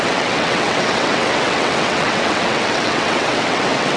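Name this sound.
river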